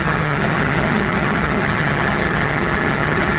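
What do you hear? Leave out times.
JJRC H12C quadcopter's motors and propellers buzzing steadily and loud, picked up close by its own onboard camera, over a hiss of rushing air.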